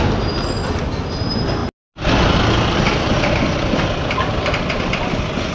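Steady, noisy outdoor ambience with a low rumble and hiss, broken by a brief silent cut about two seconds in.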